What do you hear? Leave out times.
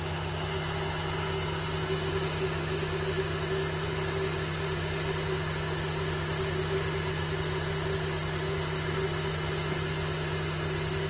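Blower fan of a cheap hot air rework station running steadily: a constant electric hum with an even airy hiss.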